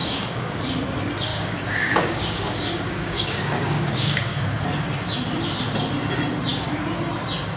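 Birds chirping over and over: short, high, falling chirps about two a second, over a low steady hum.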